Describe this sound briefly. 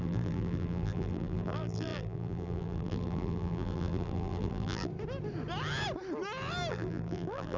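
Go-kart engine running steadily under throttle, a loud low drone heard from the driver's seat.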